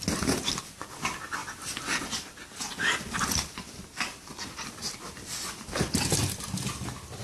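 A Chihuahua and a Portuguese Water Dog play-wrestling on a blanket-covered dog bed: soft panting and scuffling in a string of short, irregular noises, loudest near the start and about six seconds in.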